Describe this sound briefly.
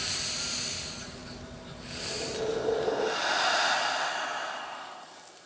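A man's heavy breathing: a few long, noisy breaths.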